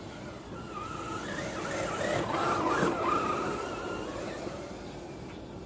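Traxxas TRX-4 RC crawler's electric motor and geared drivetrain whining as it ploughs through deep snow, the pitch rising and falling with the throttle. It gets louder as the truck comes close, peaks about two and a half seconds in, then fades as it drives away.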